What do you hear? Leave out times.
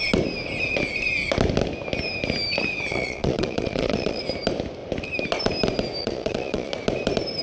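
Fireworks going off: a dense run of launch thumps, bursting bangs and crackles.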